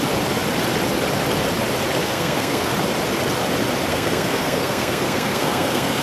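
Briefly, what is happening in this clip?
A stream running steadily, an even rush of water with no change in level.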